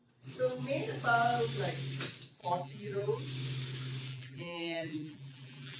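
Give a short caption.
Motor-driven knitting machine carriage travelling along the needle bed.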